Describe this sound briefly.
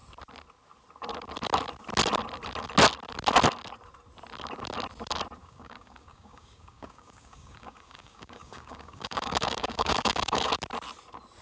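Rattling, scraping and jolting knocks of a ride going down a rough rocky track, with a few sharp bangs from the bigger bumps.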